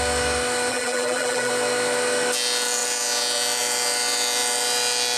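Combination planer-thicknesser running with a steady motor and cutter-head whine. About two and a half seconds in, a louder, hissing cutting noise joins it as a spruce board goes through the knives.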